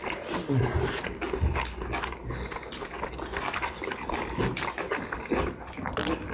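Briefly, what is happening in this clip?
Close-up eating sounds: crisp biting and chewing of cucumber slices and wet mouth noises, with hands working rice on the plates.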